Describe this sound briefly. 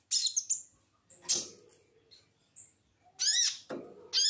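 Sunbird (kolibri ninja) singing.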